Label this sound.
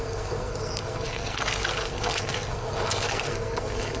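fish splash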